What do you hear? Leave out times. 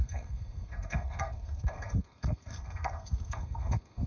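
Handling noise from a handheld phone being moved: irregular light clicks and taps over a low rumble.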